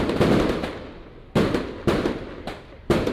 Fireworks and firecrackers, Traffic sound, Baishatun Matsu Pilgrimage Procession
Huwei Township, Yunlin County, Taiwan